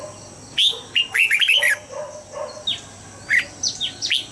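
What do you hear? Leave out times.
Red-whiskered bulbul singing.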